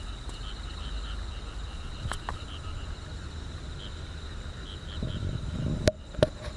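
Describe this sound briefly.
Night insects, crickets, chirping in a steady, evenly pulsing chorus over a low rumble.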